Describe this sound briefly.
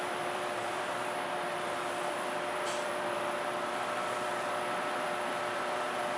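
Automatic spray-finishing machine running.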